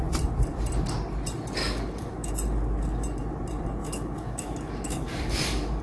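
Hand-held vegetable peeler scraping the skin off a bottle gourd in a quick run of short strokes, with a couple of longer scrapes.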